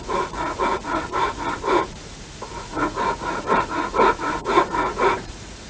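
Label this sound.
rotary tool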